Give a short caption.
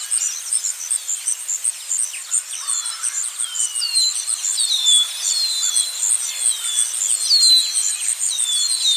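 Outdoor ambience: a steady high insect trill, with many short, falling bird chirps repeating over it.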